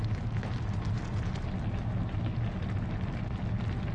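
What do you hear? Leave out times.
Spaghetti cooking in broth in a stainless steel frying pan, bubbling and crackling steadily at a simmer over a steady low hum.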